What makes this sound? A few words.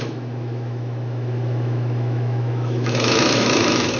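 sewing machine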